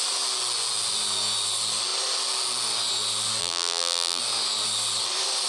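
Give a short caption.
Angle grinder with a sanding pad running steadily as it sands a wood slab, a loud high whine that dips and rises slightly in pitch.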